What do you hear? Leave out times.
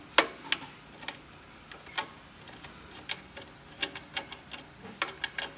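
Irregular light metallic clicks and clinks of an open-end wrench working the hex nut on the threaded end of an Atlas AT-250 trap's steel cable, as the nut is adjusted along the threads against its steel bracket.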